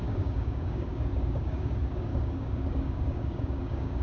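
Steady in-cab drone of a 2015 Freightliner tractor driving at highway speed: engine hum with low road and tyre rumble.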